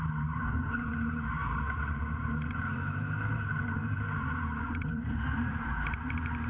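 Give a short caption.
Lexus GS300 drift car's engine revving up and down under hard driving, heard from inside the stripped, caged cabin.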